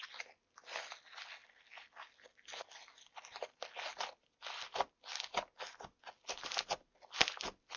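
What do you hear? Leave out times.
Fluffy slime mixed with small foam beads being squeezed, stretched and kneaded by hand.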